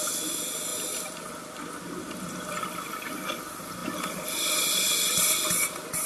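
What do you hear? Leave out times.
Scuba regulator breathing heard underwater.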